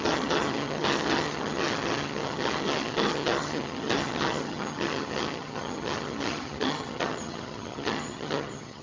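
New York City subway train running along a station platform, its wheels clicking rhythmically over the rail joints, about two to three clicks a second, over a steady rumble that grows quieter toward the end.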